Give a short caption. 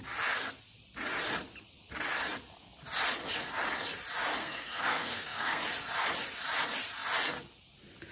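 Hand sanding with an 80-grit sanding block on cured epoxy putty at the corner of a fiberglass trunk.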